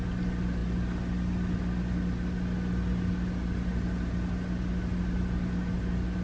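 Steady mechanical hum with a low drone and a fainter, higher whine above it, unchanging throughout: the background noise of a room appliance or fan.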